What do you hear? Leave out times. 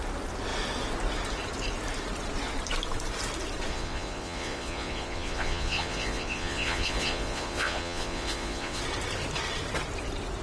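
Footsteps scrambling up a steep slope of loose soil and gravel, with irregular scuffing and scattered small clicks of stones and rustles of dry plants.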